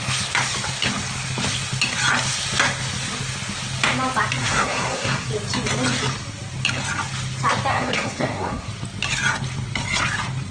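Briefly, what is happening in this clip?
Paneer and capsicum in sauce sizzling in a non-stick kadai over a steady low hum.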